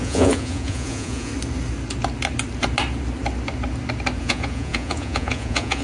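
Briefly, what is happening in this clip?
Irregular small metal clicks and clinks from the steel bracket and parts of a pinball drop-target assembly being handled and fitted together.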